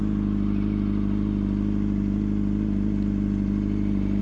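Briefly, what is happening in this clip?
Honda CBR600RR's 600cc inline-four engine running at a steady pitch while riding.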